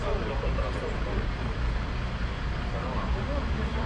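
Low, steady rumble of a city bus idling at the stop, with people talking indistinctly in the first second or so.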